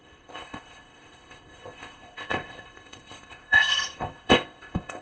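Scattered knocks and clinks of tools and parts being handled at a car's wheel well, with one loud ringing metallic clink about three and a half seconds in, over a faint steady hum.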